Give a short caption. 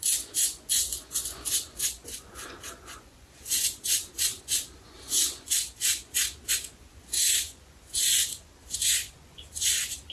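Rockwell Model T double-edge safety razor with a Gillette 365 stainless blade scraping through lathered stubble.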